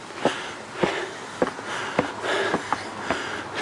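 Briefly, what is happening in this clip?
Heavy breathing close to the microphone from someone out of breath while climbing concrete stairs.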